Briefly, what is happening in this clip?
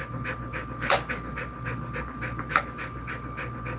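A Jindo-mix dog panting rapidly and steadily with his mouth open.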